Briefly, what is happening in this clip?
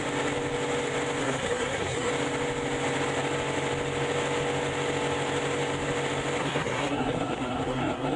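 Boat motor running steadily at cruising speed, heard from aboard, with the rush of water churned up in its wake.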